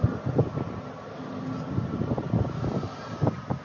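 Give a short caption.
Wind buffeting the microphone over a steady, faint, droning hum.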